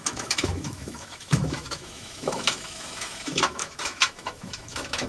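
A large crocodile in a steel-mesh cage trap that will not settle: irregular sharp knocks and clanks against the cage, with several short low grunts in between.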